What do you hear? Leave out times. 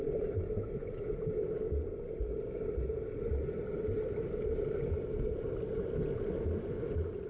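Waterfall pool water heard through a camera dipping in and out of the water.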